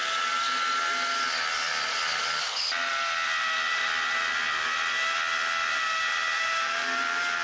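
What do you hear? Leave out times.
A ratchet wrench clicking in short bursts as a bolt is tightened down on a winch mounting plate.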